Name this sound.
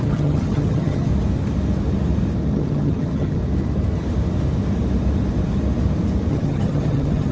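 airplane cabin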